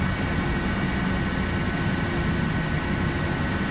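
Cabin sound of an airport automated people mover running along its guideway: a steady low rumble from the moving car with an even, high electric whine over it.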